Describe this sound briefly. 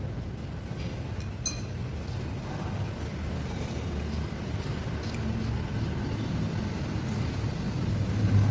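Steady low background rumble with a few sharp clinks of cutlery against dishes.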